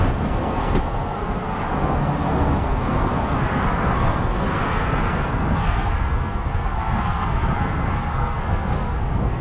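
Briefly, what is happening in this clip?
Steady city street noise of traffic and road rumble, heavy in the low end.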